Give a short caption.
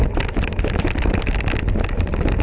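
Wind rushing over the microphone with the clatter and rattle of a mountain bike ridden fast over rough ground.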